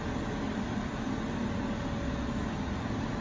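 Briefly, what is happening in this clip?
Steady low rumbling background noise with a faint, steady hum, starting suddenly out of silence.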